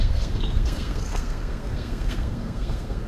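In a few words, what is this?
bird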